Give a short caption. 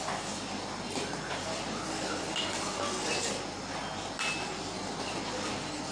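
A steel spoon stirring milk and makhana in a stainless steel pot, knocking against the pot's side with a few sharp metallic clinks.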